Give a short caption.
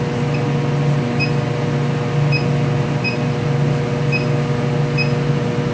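Short high beeps, about ten at uneven intervals, from the keypad of a Bacharach MZ-RD refrigerant monitor remote display as its buttons are pressed, over a steady machinery hum.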